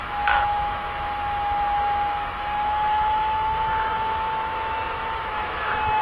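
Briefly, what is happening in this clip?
Arrows Hobby Viper electric ducted-fan model jet flying, its fan giving a steady whine that drifts a little in pitch with the throttle.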